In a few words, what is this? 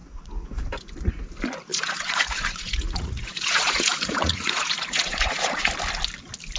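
water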